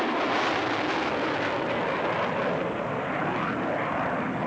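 Panavia Tornado F3 jet flying past, the continuous noise of its twin RB199 turbofan engines steady in level and sliding lower in pitch as it heads away.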